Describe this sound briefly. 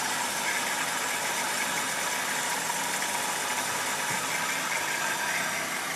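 Philips SL 202 front-loading washing machine running, its drum turning the laundry.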